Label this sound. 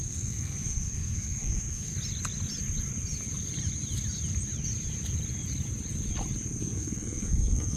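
insect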